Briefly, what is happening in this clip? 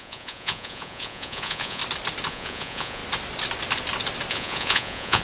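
Typing on a computer keyboard.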